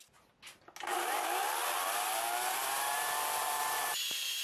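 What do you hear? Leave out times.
A hand saw cutting through an oak root in repeated strokes with short pauses.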